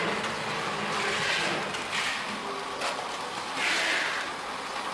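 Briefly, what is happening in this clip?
Snack food packing machine with a multihead weigher running steadily.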